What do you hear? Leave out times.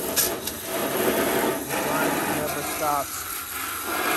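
Water from a garden hose spraying onto gravel and dirt.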